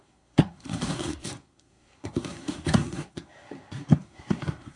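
Cardboard shipping box being handled: a string of sharp knocks and taps on the cardboard, the loudest right at the start, with scraping and rustling of the cardboard between them.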